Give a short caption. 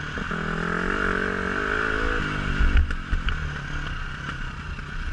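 KTM 250 SX-F's single-cylinder four-stroke engine revving up and down as the dirt bike is ridden along a trail.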